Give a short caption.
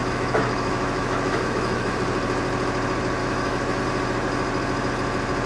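An engine idling steadily, with a few brief sharp knocks now and then.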